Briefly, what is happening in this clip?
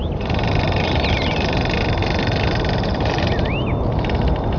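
Micro RC crawler's small electric motor and geared transmission whining in spurts as it crawls over rocks, with loose stones crunching under the tyres. A few birds give short rising-and-falling calls behind it.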